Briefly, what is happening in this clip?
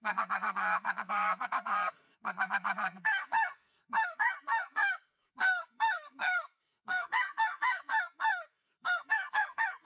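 NoCo White Out snow goose call blown in a full calling cadence, imitating a flock of snow geese.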